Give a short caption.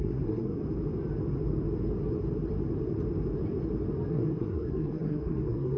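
Steady low rumble of an Airbus A220-300 jet airliner as heard inside the passenger cabin, with its Pratt & Whitney PW1500G turbofan engines running, and a faint steady high tone above the rumble.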